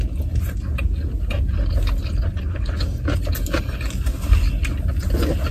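A person chewing a mouthful of sushi roll with small irregular mouth clicks, over a steady low rumble.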